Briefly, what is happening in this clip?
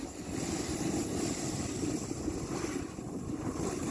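Snowboard sliding and carving down a steep slope of soft snow, the snow rushing and scraping under the board, with wind buffeting the microphone. The rushing swells and dips over and over.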